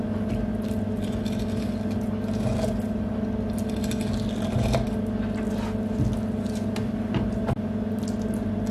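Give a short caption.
Kitchen knife cutting along the backbone of a European sea bass on a plastic cutting board.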